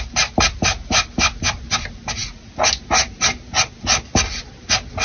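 Sharpie marker tip rubbing on paper in quick, faint, repeated short strokes, about four a second, as a small shape is filled in with ink.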